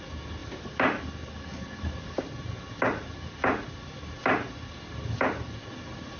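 Kitchen knife slicing button mushrooms on a plastic cutting board: about seven sharp taps of the blade on the board, roughly one a second and unevenly spaced.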